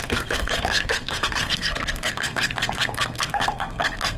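Wire whisk beating eggs in a plastic mixing bowl: quick, regular ticking strokes against the bowl, several a second.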